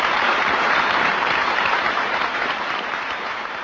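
Banquet audience applauding, the applause slowly dying away over the second half.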